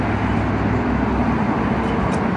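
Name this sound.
engine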